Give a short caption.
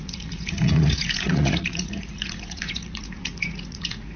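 Kefir poured from a glass jar over fried potato wedges in a pot.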